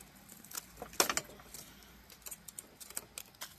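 Broken pieces of old, rotten wooden deck slats with loose screws being picked up and handled, clattering and clicking in scattered knocks, with one louder clack about a second in.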